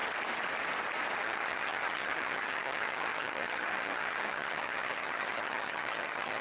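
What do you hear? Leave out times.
Sustained applause from a large audience, many hands clapping in a steady, even wash.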